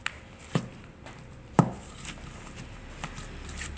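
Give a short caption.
Fried potato chunks being pounded to a mash in a stainless steel bowl: irregular knocks of the pounder on the potatoes and bowl.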